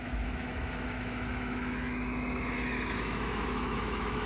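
Engine of a green John Deere compact tractor running steadily as it tows a tram of open passenger trailers.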